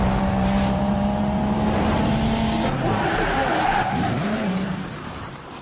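Loud car sound: steady engine-like tones for about three seconds, cut off abruptly, then a squealing passage that fades away over the last seconds.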